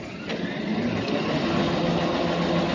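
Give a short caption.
Automatic toilet paper machine running.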